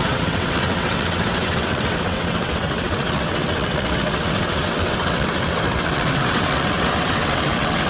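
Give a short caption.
Claas Crop Tiger 40 mini combine harvester running steadily under load, its engine hum mixed with the constant rush of the threshing and straw-handling machinery.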